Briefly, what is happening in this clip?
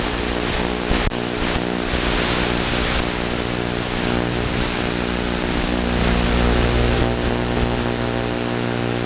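Steady buzz with hiss from an analog FPV video link's audio channel.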